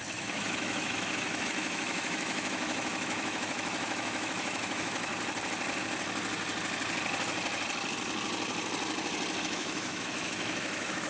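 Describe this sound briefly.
Farmall tractor engine running steadily as it drives an antique burr mill grinding soybeans, with the mill's mechanical rattle and vibration.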